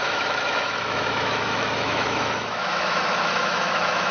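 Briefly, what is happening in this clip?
Small engine of an off-road-modified lawn tractor running steadily at idle.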